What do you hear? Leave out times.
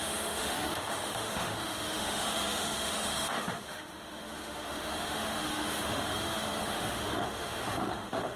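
Faun Rotopress garbage truck running with a steady hum as its bin lift tips and lowers a wheeled recycling bin into the continuously spinning drum.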